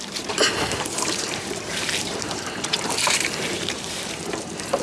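Small fishing boat on the river: water sloshing around the hull, with a couple of brief knocks, one early and one near the end.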